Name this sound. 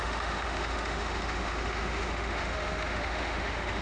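truck engine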